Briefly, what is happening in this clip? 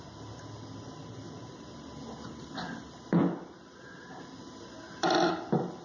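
Knocks and handling of a steel bolo knife on a wooden workbench.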